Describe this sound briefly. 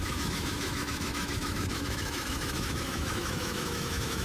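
Electric stand-mounted core drill with a large diamond core bit running under load, wet-cutting a post-sleeve hole down through an asphalt court. The motor whine is steady, its pitch wandering slowly up and down as the load on the bit changes.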